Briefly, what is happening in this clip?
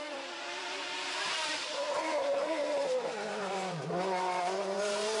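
Sports-prototype race car engine revving hard, its pitch climbing and dropping over and over as the car accelerates and slows through a cone slalom.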